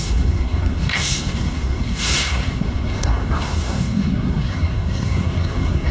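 Wind buffeting a phone microphone on a moving bicycle, a steady low rumble, broken by a few short hissing bursts, the loudest about a second and two seconds in.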